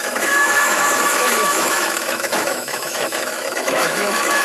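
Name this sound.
electric motor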